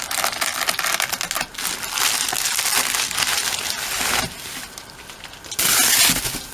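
Plastic bubble mailer being slit with a utility knife and the bubble-wrapped contents pulled out: rapid crackling at first, then plastic and bubble wrap crinkling and rustling, with a brief louder rip about five and a half seconds in as the wrap is pulled open.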